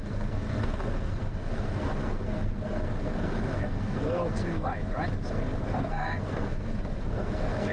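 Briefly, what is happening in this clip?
Steady rush of airflow inside the cockpit of an ASK 21 glider, an unpowered two-seat sailplane, on final approach, with no engine sound.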